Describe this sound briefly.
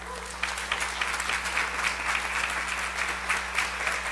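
Congregation applauding after a vocal solo.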